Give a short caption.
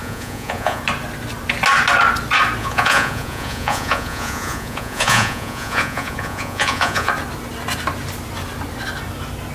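Light metallic clinks and taps of pressed-steel toy parts being handled and fitted together.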